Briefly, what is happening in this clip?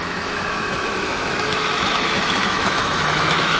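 Heljan OO gauge Class 17 Clayton model locomotive running with a loaded train of coaches: the electric motor whirs and the wheels rumble on the rails.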